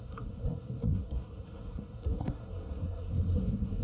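Irregular low thumps and rumbles, with a sharp knock about two and a half seconds in.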